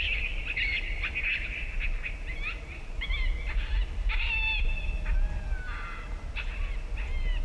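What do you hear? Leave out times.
Coyotes yipping and howling.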